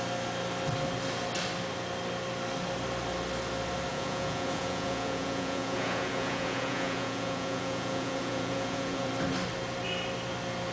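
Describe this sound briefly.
Hydraulic press's pump unit running with a steady hum while the press cycles through a manual close-and-open stroke: a lower tone cuts in and out several times as the valves shift and the ram moves, with a few sharp valve clicks.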